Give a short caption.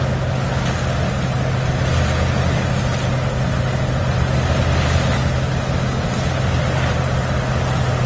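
Steady running of harvest machinery engines with a strong low hum.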